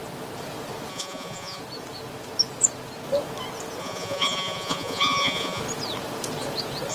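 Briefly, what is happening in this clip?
Wild birds calling: short call notes, often in pairs and small clusters, some bending downward, over a faint steady hum.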